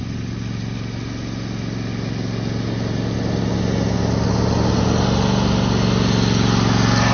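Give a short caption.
John Deere S120 riding mower's V-twin engine running steadily while mowing, growing louder as the mower drives up close.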